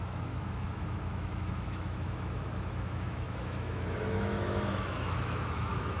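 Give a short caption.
Road traffic: a steady low rumble of engines from cars queued and moving on a road.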